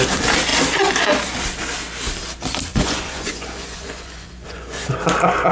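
Cardboard box flaps and packing being pulled open and handled, rustling and scraping, with a few sharp knocks around the middle.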